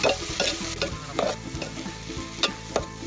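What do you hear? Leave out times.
Sliced onions, green chillies and curry leaves sizzling in hot coconut oil in a metal pot while a metal spatula stirs them, scraping and clinking against the pot.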